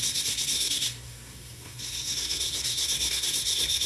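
Pink felt-tip marker shading on a paper chart: fast back-and-forth scratching strokes. They stop about a second in, then start again and run on.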